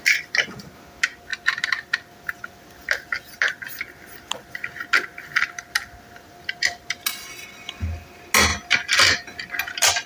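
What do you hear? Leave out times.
Small toy brake van being pulled apart by hand: light plastic clicks and rattles of its parts.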